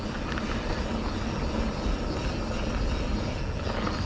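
Mountain bike rolling down a dirt singletrack: a steady rush of wind on the camera microphone mixed with the rumble of the tyres on the dirt.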